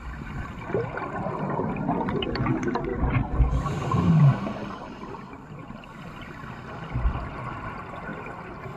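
Underwater sound of scuba divers breathing through regulators: exhaled bubbles rushing and crackling, with scattered clicks. A short falling low tone comes about four seconds in.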